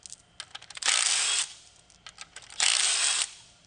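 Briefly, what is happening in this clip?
Cordless impact driver backing out triple-square bolts from the rear of an Audi 4.2 V8 engine block.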